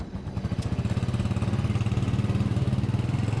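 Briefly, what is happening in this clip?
Small underbone motorcycle engine pulling away under throttle.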